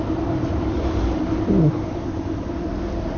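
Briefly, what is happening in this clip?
Steady background hum: one constant tone over a low rumble and hiss.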